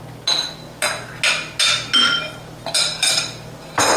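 A metal fork clinking against glass bowls while cooked chicken is scraped out and shared into small glass dishes. There are about eight sharp, ringing clinks, then a louder clatter near the end.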